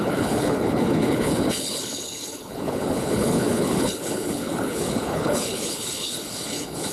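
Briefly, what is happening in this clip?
Passenger train cars passing close at speed.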